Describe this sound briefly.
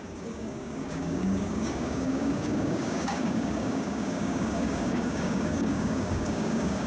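Tram heard from inside the car as it pulls away.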